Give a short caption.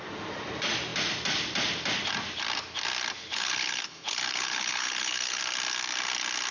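Small cordless impact gun hammering in a series of short trigger bursts.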